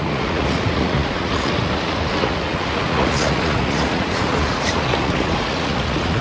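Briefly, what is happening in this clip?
Surf washing and wind buffeting the microphone, a steady rushing noise, with a few faint light ticks scattered through it.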